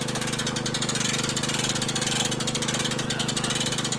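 An engine running steadily with an even hum and no change in speed.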